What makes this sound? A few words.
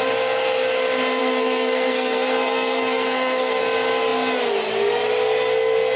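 planer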